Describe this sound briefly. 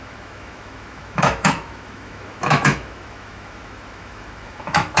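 Large illuminated square arcade-style push buttons on a metal puzzle panel being pressed one after another. Each press gives a sharp plastic click, often two close together.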